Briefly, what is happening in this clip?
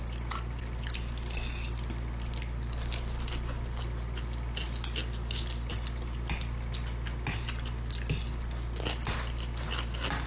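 Forks clicking and scraping against plates while noodles are eaten, many short irregular clinks, with chewing and slurping between them. A steady low hum runs underneath.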